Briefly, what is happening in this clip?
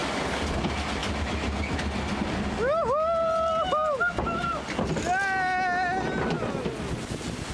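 Log flume boat ride with a steady rush of wind and water on the microphone.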